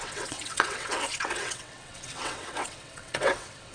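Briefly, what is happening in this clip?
Liquid pork blood poured from a stainless steel bowl into a wok of pork and green papaya, while a spatula stirs it in, scraping and knocking on the pan at irregular moments. The blood is stirred continuously to keep it from clotting.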